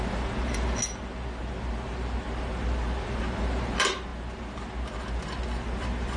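Steel differential parts being handled on a cast-iron carrier: two light metallic clinks about half a second in and a louder metal knock about three and a half seconds in, over a steady low hum.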